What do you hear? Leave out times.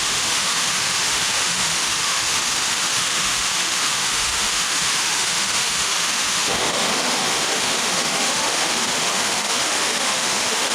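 Steady rushing of a flowing river.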